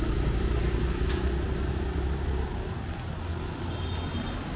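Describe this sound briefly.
Street traffic on a rain-wet road.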